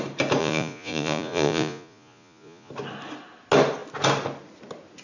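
Hard plastic pieces of a Play-Doh Cranky the Octopus playset clicking and knocking together as they are handled and fitted: a quick run of clicks, a short pause, then two louder knocks about four seconds in.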